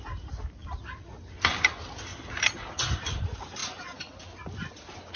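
Chickens clucking, mixed with several sharp clicks and knocks.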